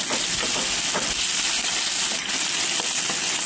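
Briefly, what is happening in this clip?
Chopped onion and garlic sizzling in hot oil in a frying pan, stirred with a wooden spatula.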